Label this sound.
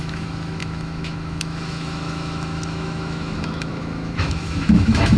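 subway train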